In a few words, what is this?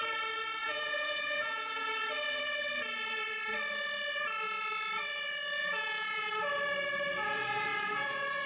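siren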